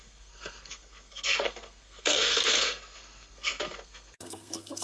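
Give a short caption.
A series of short noisy bursts at irregular intervals.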